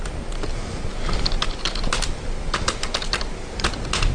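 Typing on a computer keyboard: a dozen or so irregular keystroke clicks, with a quick run of them in the middle.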